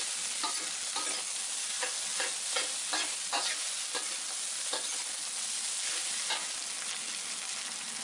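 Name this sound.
wok stir-frying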